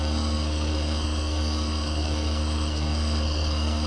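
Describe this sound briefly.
Steady electrical hum, unchanging throughout, with a low drone and a few faint steady tones above it and nothing else.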